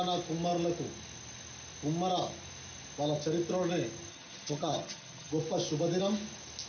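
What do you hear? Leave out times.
A man's voice speaking in short phrases with pauses between them, over a steady high-pitched whine that runs throughout.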